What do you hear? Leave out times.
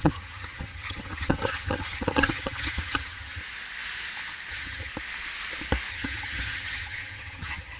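Rustling and handling noise of a nylon paraglider wing and its lines being moved over grass.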